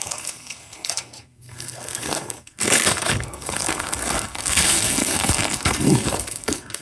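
Clear plastic sleeve around a rolled diamond-painting canvas crinkling as it is handled, faint rustles at first, then louder, dense crinkling from about two and a half seconds in.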